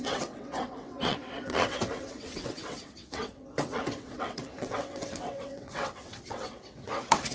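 Doberman pinscher panting, with scattered clicks and scuffs throughout.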